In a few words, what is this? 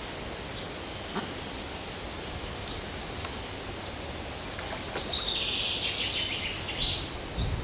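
songbird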